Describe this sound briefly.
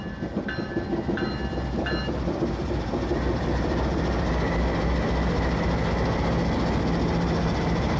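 Norfolk Southern freight train's diesel locomotives passing close by.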